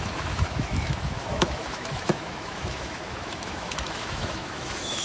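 Muddy water sloshing and splashing in a flooded rice paddy, stirred by a pair of oxen dragging a wooden plough and by people wading and working the mud by hand. A few sharp splashes stand out in the first half.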